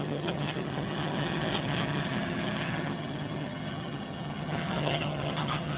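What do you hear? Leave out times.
JCB 260T compact track loader's diesel engine running as the machine drives about on its tracks, the engine speed rising and falling, with knocks and rattles from the machine.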